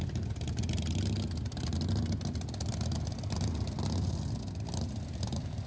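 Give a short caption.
Motorcycle engines running steadily as several bikes ride off slowly across soft ground.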